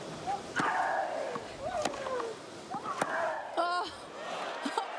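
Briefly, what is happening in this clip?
Tennis rally on clay.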